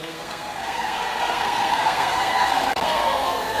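Audience applauding and cheering in response to a announced pledge, the crowd noise building steadily louder.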